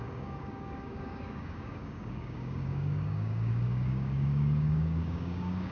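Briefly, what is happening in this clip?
Street traffic.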